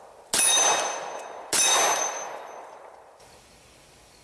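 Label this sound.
gunshots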